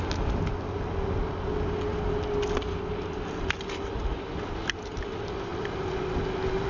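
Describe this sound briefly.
Gyroor Urban Max C1 electric scooter riding along: a steady hum over continuous rumbling road and air noise.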